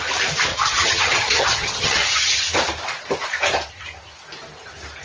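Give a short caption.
Clothes being washed by hand in a plastic basin.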